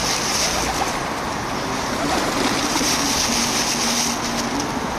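Feral pigeons feeding in a flock, one giving a low coo about three and a half seconds in, over a steady background hiss.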